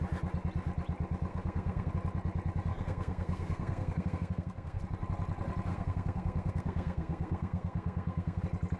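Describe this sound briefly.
Royal Enfield Thunderbird 350X single-cylinder engine running at low speed with a steady, rhythmic exhaust beat while the bike is ridden along a rough dirt trail.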